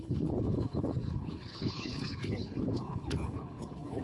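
A crowd of spectators talking and calling out, many voices at once.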